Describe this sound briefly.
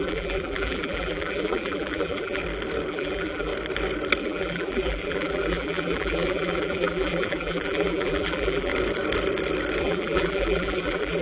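Steady hum of motor scooter and car traffic with road noise, heard from among the traffic while riding.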